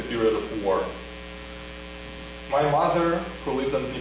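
Steady electrical mains hum under a man's speech, which breaks off for about a second and a half in the middle, leaving only the hum.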